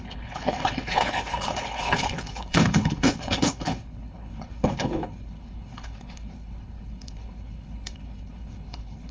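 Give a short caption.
Cardboard trading-card box and foil card packs being handled: rustling and clicking.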